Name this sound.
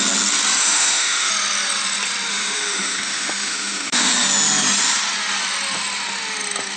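miter saw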